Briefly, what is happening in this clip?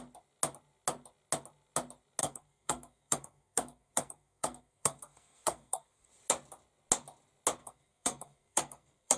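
A table tennis ball in a fast, steady rally on a mini table tennis table.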